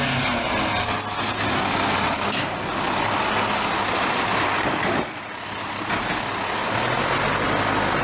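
Automated side-loader recycling truck pulling up to the curb, its diesel engine running with an air-brake hiss that cuts off suddenly about five and a half seconds in. Its hydraulic arm then grips and lifts the recycling cart toward the hopper as the engine comes up again.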